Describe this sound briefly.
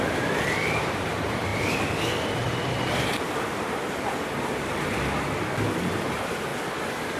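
Steady street traffic noise.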